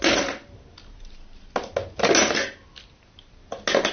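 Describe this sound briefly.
Small toy cars dropped one at a time through the lid of a plastic shape-sorter bucket, clattering against the plastic and the other cars inside.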